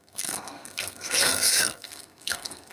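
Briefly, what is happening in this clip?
Close-miked eating: a person chewing mouthfuls of curry-mixed rice eaten by hand and biting raw cucumber, with many irregular sharp crunches and wet mouth clicks.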